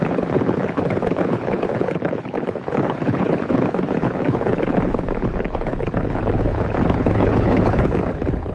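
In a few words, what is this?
crackling noise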